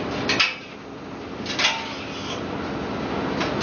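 A fishing boat's engine running steadily, with sharp metallic clanks every second or two. The loudest clanks come about half a second in and near the end, each with a brief ring.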